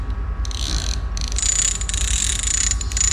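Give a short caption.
Shimano Ocea Jigger F Custom 1501HG jigging reel: a few separate clicks from its mechanism.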